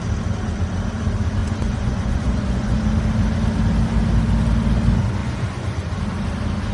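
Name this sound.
locomotive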